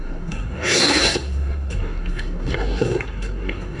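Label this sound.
eating noodles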